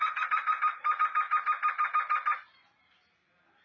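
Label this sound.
laughingthrush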